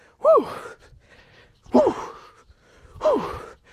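A man's voice crying out 'ooh' three times, about a second and a half apart. Each cry is short, starts high and falls in pitch, and trails off into a breath.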